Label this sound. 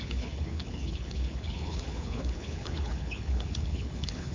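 bird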